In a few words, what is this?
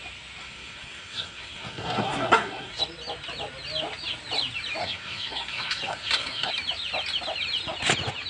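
bird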